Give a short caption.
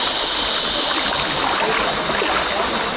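River water running steadily.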